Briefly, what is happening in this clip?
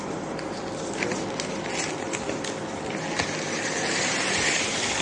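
Steady background hum and hiss, with a few light clicks and rustles as food and plates are handled on the table.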